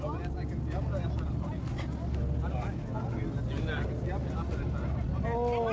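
Steady low rumble of a river tour boat's engine, with chatter from passengers on the deck over it and a voice exclaiming near the end.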